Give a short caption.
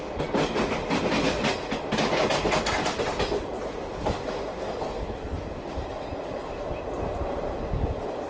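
ICF passenger coach running at speed, with a steady rolling rumble and clickety-clack as the wheels pass over rail joints.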